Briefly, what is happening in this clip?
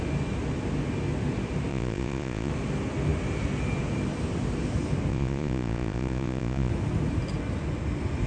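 Train running on the tracks with a steady rumble.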